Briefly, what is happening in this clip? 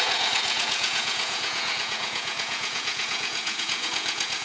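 John Deere 50's two-cylinder engine running with a rapid, even beat of exhaust pulses as the tractor drives off and comes back.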